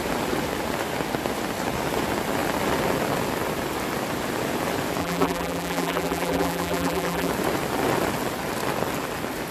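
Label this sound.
rain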